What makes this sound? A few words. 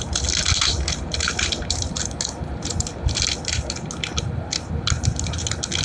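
packaging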